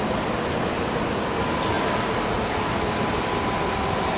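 Osaka Subway 10 Series chopper-controlled electric train approaching along the tunnel into the station: a steady running noise of wheels and motors echoing off the underground platform, with a faint steady high tone through it.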